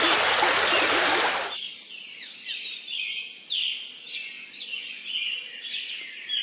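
A steady hiss of running water that cuts off abruptly a little over a second in, followed by faint birdsong: many short, quick falling chirps.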